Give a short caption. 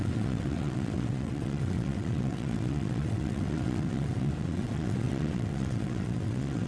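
Steady low rumble of engine and airflow noise inside a jet airliner's cabin, in flight shortly after takeoff, with a faint steady hum above it.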